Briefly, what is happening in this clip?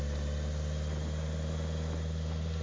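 Sport motorcycle engine heard from the rider's position, rising and falling in pitch several times as the bike speeds up and rolls off the throttle in stop-and-go traffic.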